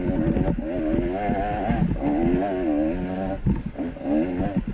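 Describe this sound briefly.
Dirt bike engine revving up and down over and over.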